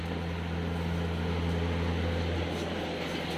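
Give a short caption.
Steady hum and whoosh of a running electric fan, with a low drone underneath.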